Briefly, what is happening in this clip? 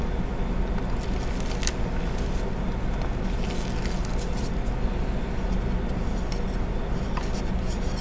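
Bare hands crushing pressed gym-chalk reform blocks.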